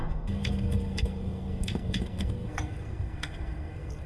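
A kitchen knife giving a few irregular knocks and light clinks against a wooden cutting board and a ceramic bowl as the chopped chili peppers are gathered up, under a faint low steady hum.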